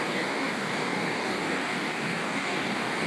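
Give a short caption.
The Clark Fork River in spring flood: fast, high water rushing and churning around trees and concrete bridge piers, a steady, unbroken roar of water.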